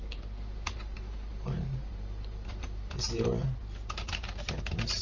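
Typing on a computer keyboard: a run of quick, irregular key clicks, with a steady low hum beneath.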